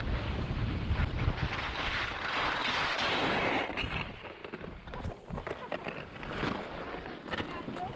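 Skis scraping over packed snow on a downhill run, with wind buffeting an action camera's microphone; about halfway through it drops quieter, with scattered knocks.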